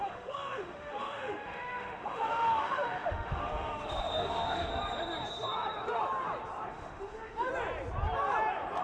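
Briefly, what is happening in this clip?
Football match sound with no crowd: players shouting to each other across the pitch over the occasional thud of the ball being kicked.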